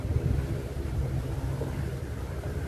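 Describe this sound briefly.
Low wind rumble on the microphone.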